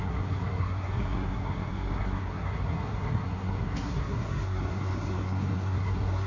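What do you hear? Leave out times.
GMC bucket truck's engine running steadily with a low hum, driving the hydraulics while the boom is raised and swung, with a few faint short hisses.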